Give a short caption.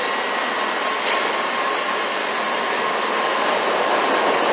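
CTA 2600-series Budd rail cars pulling out and passing close by.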